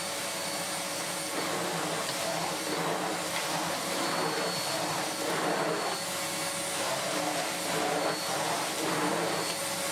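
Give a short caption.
Bush VCS35B15K0D-70 bagless cyclonic cylinder vacuum cleaner running with a steady motor whine while its floor head is swept back and forth over carpet, sucking up scattered sand; the rush of air swells and eases with each stroke. It is running without its post-motor filter fitted, and sounds quite quiet.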